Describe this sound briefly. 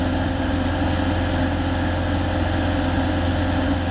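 Single-engine Cessna's piston engine and propeller running at a steady, unchanging drone in flight, heard from inside the cockpit.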